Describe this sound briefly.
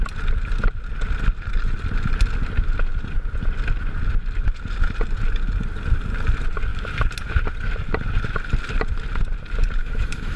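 Mountain bike ridden fast along a dirt singletrack, heard from a chest-mounted camera: heavy wind buffeting on the microphone over the rumble and rattle of the bike over the bumpy path, with a steady high hum.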